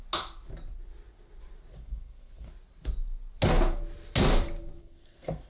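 Metal clicks and knocks as chrome lever handles are pushed back onto the splines of a quarter-turn kitchen mixer tap's ceramic cartridges. A light click comes just after the start; two loud knocks follow about three and a half and four seconds in, each ringing briefly.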